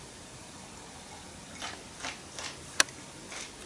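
A man sipping from a handheld mug and handling it: over quiet room tone come a few faint short sounds about two seconds in, and one sharp click about three seconds in.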